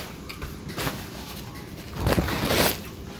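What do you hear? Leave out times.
A man's breath and mouth noises.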